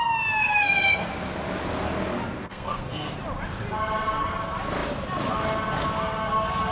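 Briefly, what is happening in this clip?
Police siren over steady traffic and wind rumble.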